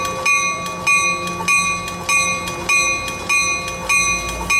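A railway bell striking steadily, a little under two strokes a second, with the ring hanging between strokes, over the low steady hum of a Coaster commuter train standing at the platform.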